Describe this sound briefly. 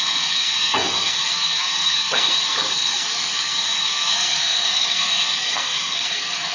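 Large vertical band saw running and ripping wooden planks as they are fed through: a steady high whine over a hissing mechanical noise, with a few sharp knocks along the way.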